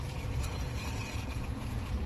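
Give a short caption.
A small electric milk frother running with a low steady hum after its button is pressed.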